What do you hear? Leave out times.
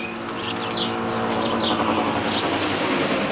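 Small birds chirping repeatedly in short, high notes throughout.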